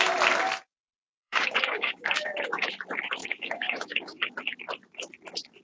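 Audience applauding, loud and dense at first. The sound drops out completely for under a second about half a second in, then comes back as thinner, scattered clapping that fades toward the end.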